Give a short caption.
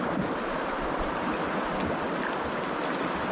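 Steady rush of flowing river water around a kayak, with a few faint knocks.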